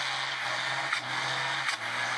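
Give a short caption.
Diesel farm tractors running flat out while hauling a weight-transfer sled in a tractor pull. First a blue Ford.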